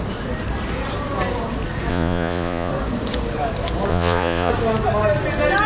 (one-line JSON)
{"title": "Zeleni venac danju, Belgrade - Zeleni venac nocu, Belgrade", "date": "2011-06-15 23:05:00", "latitude": "44.81", "longitude": "20.46", "altitude": "105", "timezone": "Europe/Belgrade"}